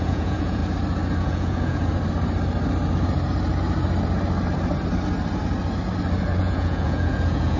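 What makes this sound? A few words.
bulldozer engine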